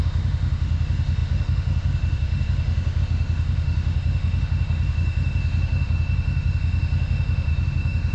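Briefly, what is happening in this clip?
ATV engine running steadily at idle.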